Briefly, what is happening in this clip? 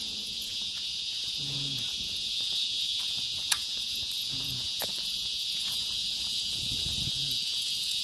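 Steady, high-pitched chorus of insects, unbroken throughout, with a few sharp clicks here and there.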